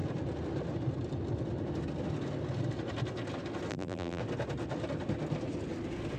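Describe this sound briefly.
Sonny's tunnel car wash equipment heard from inside the car's cabin: cloth brushes and wash material scrubbing over the glass and body amid soapy water, a steady loud rumble.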